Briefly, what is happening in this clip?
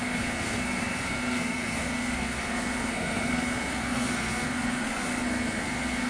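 Fire engine's motor running steadily at idle, a low hum that throbs in a regular beat.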